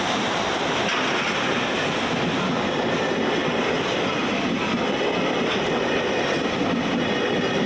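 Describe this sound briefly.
Container freight train hauled by an EH200 electric locomotive passing close by with a roar, its wagons' wheels running over the rails in a loud, steady rumble.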